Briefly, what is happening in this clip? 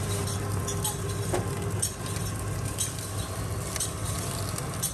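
Sugarcane juice machine running with a steady hum, its grooved steel rollers crushing sugarcane stalks with a crackle of small irregular snaps.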